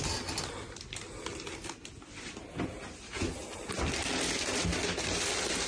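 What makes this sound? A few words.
plastic bag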